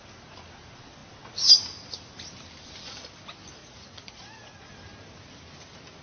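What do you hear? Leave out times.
Baby macaque screaming in high, arching cries.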